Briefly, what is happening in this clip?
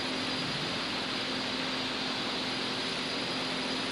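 Steady hiss with a faint low hum, unchanging and without any distinct events.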